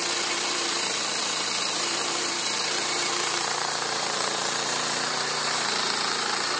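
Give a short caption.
Portable bandsaw mill's small gasoline engine running steadily at speed while its band blade cuts through a hardwood cant.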